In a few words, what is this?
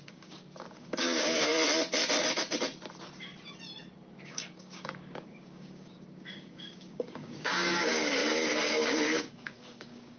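cordless drill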